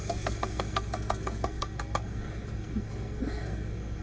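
Plastic diamond-painting tray with loose resin drills being handled: a quick run of small clicks and taps, about six a second, for the first two seconds, then a few scattered clicks.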